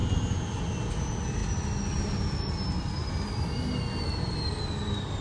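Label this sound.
bus engine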